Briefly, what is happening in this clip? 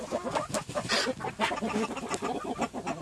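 A flock of white silkie chickens clucking.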